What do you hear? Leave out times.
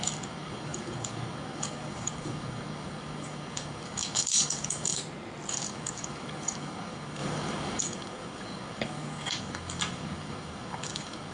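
Plastic LEGO bricks clicking and clacking: pieces picked from a loose pile on a wooden tabletop and snapped together, in irregular sharp clicks.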